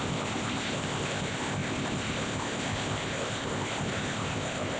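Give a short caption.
Waterfall plunging into a rocky pool: a steady, unbroken rush of falling water.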